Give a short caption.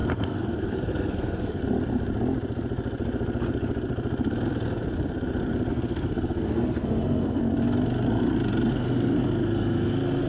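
Off-road dirt bike engine running steadily at low to moderate revs, the throttle easing on and off in small swells as the bike rides a twisty trail.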